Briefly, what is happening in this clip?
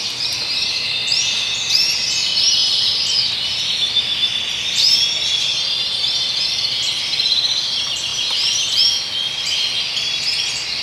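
Canaries singing, a steady stream of high rapid trills and chirps.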